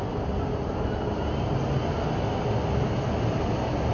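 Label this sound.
background noise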